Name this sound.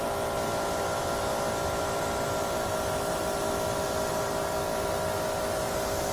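pressure washer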